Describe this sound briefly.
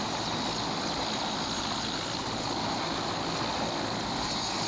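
Helicopter rotor and engine running continuously, slowly growing louder through the stretch.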